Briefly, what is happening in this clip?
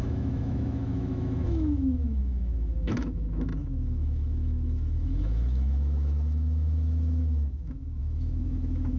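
Truck engine under load during a winch recovery of a pickup stuck in sand.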